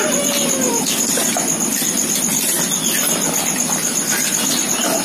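An insect trilling steadily: a high, evenly pulsing tone that carries on without a break.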